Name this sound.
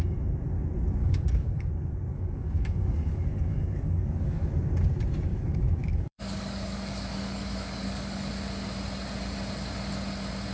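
vehicle engine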